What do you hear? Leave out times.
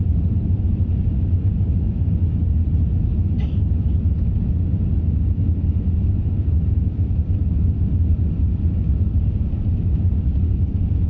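Steady low rumble inside the cabin of an Airbus A380 taxiing on the ground, from the engines at low taxi thrust and the airframe rolling along the taxiway.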